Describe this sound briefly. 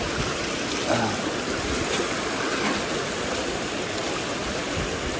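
River water rushing steadily, a continuous even wash with no voices.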